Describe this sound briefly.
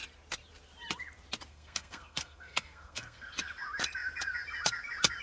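Birds chirping and trilling over a steady run of sharp clicks and knocks from a hand tool breaking up dry, clumpy soil.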